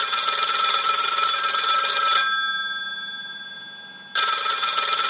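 Telephone bell ringing twice. The first ring lasts about two and a half seconds and dies away, and the second starts about four seconds in.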